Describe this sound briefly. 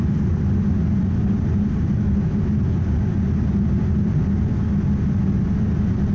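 Steady in-cabin noise of a Boeing 787-9 in flight, with its Rolls-Royce Trent 1000 engines and airflow making a loud, low rumble and an even hum.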